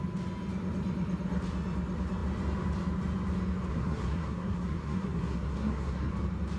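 Norfolk Southern SD70ACe diesel-electric locomotive's EMD 710 two-stroke diesel engine idling: a loud, steady low hum with no change in speed.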